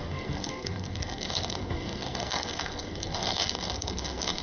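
Thin clear plastic cover crinkling and crackling as hands open it around a sheet of plastic letter tiles, in irregular sharp crackles, with louder ones about three and a half seconds in and at the very end.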